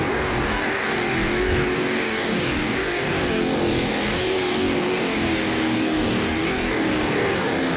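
Supercharged engine of a 950 kg modified mini pulling tractor running hard under load as it pulls the sled down the track. It is loud throughout, its pitch wavering up and down.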